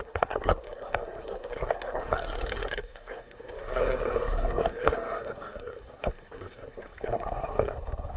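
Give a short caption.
Underwater: a sharp shot from an oleopneumatic speargun.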